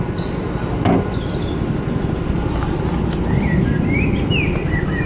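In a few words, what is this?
click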